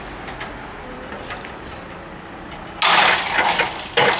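Level-crossing barrier boom with a hanging lattice skirt coming down. About three seconds in it lands at its stop with a sudden loud clatter that rings away, followed a second later by another sharp knock.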